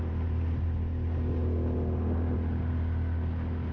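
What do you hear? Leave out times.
Small boat's outboard motor running steadily while the boat is underway: an even, constant drone.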